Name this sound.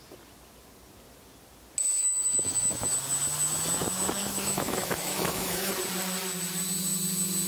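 quadcopter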